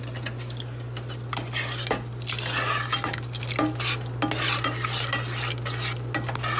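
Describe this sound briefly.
A plastic spoon stirring a thin creamy corn sauce in a metal saucepan, with irregular scrapes and light knocks against the pan, over a steady low hum. The sauce is being stirred until it starts to thicken.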